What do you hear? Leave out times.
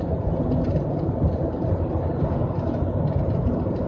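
Steady low road and engine noise inside the cabin of a moving Ford Fiesta ST.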